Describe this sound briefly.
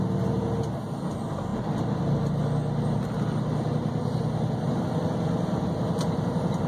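Tractor-trailer's diesel engine running as the truck drives onto the freeway, heard from inside the cab, with road noise.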